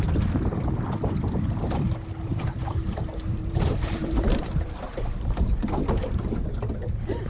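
Wind buffeting the microphone of a head-mounted action camera on a small boat on choppy water, with scattered small knocks and slaps throughout.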